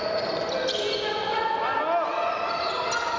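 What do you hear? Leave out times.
Live game sound of women's basketball in a large, echoing sports hall: the ball bouncing on the wooden court and players and coaches calling out during play.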